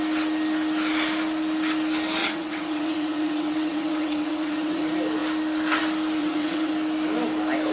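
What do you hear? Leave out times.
Vacuum cleaner running with a steady hum, its nozzle worked over a dog's coat, with a few brief louder rushes of air.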